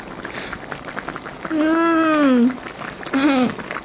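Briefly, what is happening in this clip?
A pot of spicy braised mackerel and radish simmering, with a steady fine bubbling and a few light clicks.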